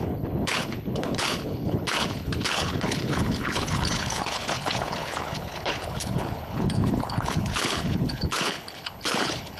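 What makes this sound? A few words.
revolver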